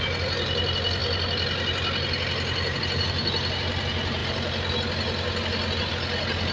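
YTO EF604 tractor's diesel engine running steadily at a light 1,400–1,500 rpm while driving a thresher.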